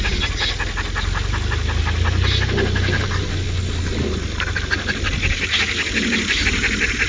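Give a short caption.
A tazi sighthound panting rapidly and evenly with its tongue out to cool off in the heat, over a steady low rumble.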